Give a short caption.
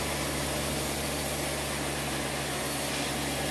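Vertical band sawmill running steadily while a log is fed through its blade and a slab is sawn off: a constant machine hum under the noise of the cut.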